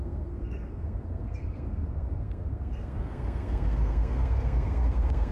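Outdoor ambience from a handheld phone recording: a heavy low rumble that grows stronger partway through, with a few short bird chirps in the first half.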